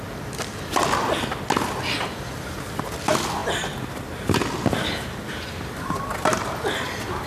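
Tennis serve and rally on a grass court: sharp hits of racket strings on the ball, the serve about half a second in, then hits about every second or so, with softer ball bounces between.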